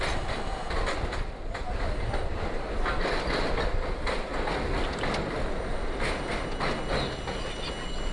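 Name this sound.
subway train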